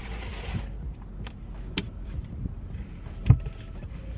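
A plastic steering-wheel tray table being handled and fitted in a car: a short rustle, then a few light clicks and knocks and one louder thump about three and a half seconds in.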